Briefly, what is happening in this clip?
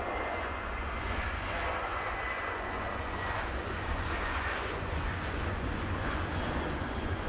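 Boeing 737-700's CFM56-7B turbofan engines at takeoff thrust during the takeoff roll and rotation.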